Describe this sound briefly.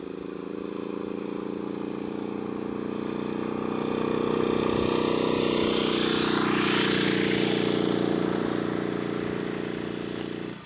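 Motorcycle engines passing on a road, each swelling as it comes near and fading as it goes.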